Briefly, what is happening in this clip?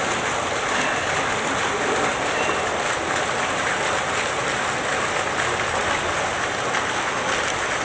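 Small fountain jets splashing steadily into a pond, an even hiss of falling water.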